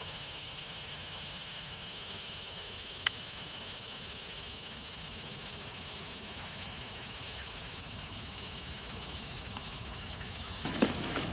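A chorus of summer cicadas buzzing steadily with a fast, shimmering pulse, cutting off suddenly near the end.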